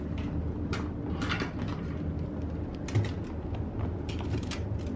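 Handbags being handled: scattered light clicks and rustling over a steady low hum.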